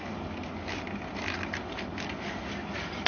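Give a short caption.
Plastic LED light bars and their packaging being handled: scattered light clicks and knocks.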